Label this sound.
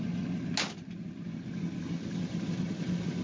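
car engine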